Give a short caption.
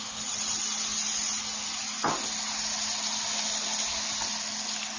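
Pork chops and sliced onions sizzling in a frying pan.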